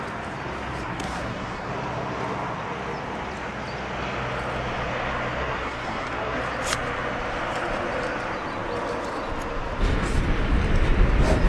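A steady low engine drone in the background, with faint small clicks. About nine and a half seconds in it gives way to a louder, uneven low rumble of wind buffeting the microphone.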